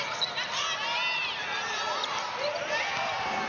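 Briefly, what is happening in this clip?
Live basketball game sound in a large, sparsely filled arena: sneakers squeaking on the hardwood court, the ball bouncing, and players' voices calling out.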